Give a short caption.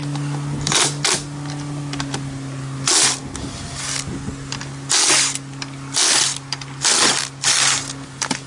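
Hand or power tools at work on an ATV wheel in about a dozen short, irregular bursts as the front wheel is taken off.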